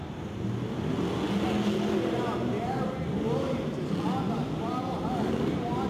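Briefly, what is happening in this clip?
Engines of several off-road race trucks and buggies running hard on a dirt track, overlapping and rising and falling in pitch as they rev through the course, echoing in an indoor arena hall.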